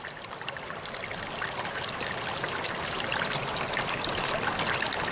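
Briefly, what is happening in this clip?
Small stream running steadily, a continuous rush of water with many tiny splashes.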